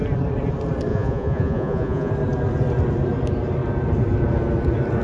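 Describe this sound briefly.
A propeller aircraft's engine drone passing overhead, steady with a slowly falling pitch, over a low rumble.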